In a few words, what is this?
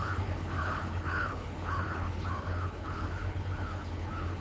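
crow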